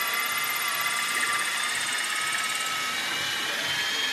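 Cordless drill running continuously at a steady whine, boring a hole in the underside of the engine's oil sump for the turbo's oil return.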